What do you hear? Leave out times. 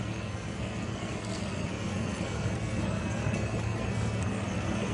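John Deere S760i combine harvesting corn.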